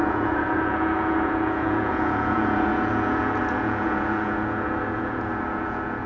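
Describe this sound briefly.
Large hammered gong played with a soft mallet.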